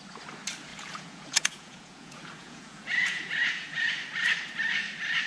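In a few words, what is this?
parrot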